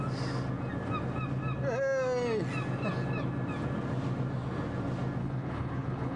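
A boat engine's steady low hum, with one loud, half-second honking squawk falling in pitch about two seconds in, and a few small chirps before it.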